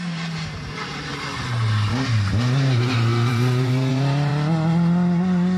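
Rally car engine coming off the throttle as the car brakes into a bend, the note falling, then a quick blip of revs on a downshift. It then accelerates hard past at close range, the engine note rising steadily through one long pull and easing off near the end.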